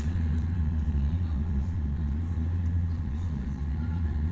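Steady low drone of a boat's engine with the hull running through the water, heard from inside the cabin.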